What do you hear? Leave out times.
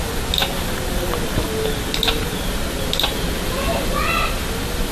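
Computer mouse clicking: about five single, sharp clicks at irregular intervals as the software is operated.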